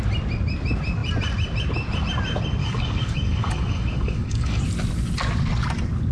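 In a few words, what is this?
bird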